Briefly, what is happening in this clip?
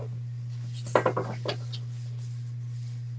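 Short clusters of light clicks and taps from handling small objects on a work table.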